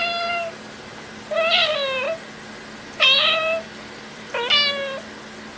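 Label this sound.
cat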